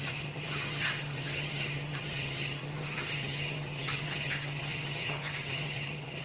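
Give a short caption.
Motorized Thomas & Friends toy trains running on plastic track: a steady motor and gear whir, with irregular clicks and rattles.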